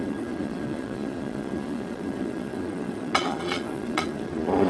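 Metal kitchen tongs clinking against a ceramic plate a few times in the second half as broccoli florets are set down, over a steady low hum.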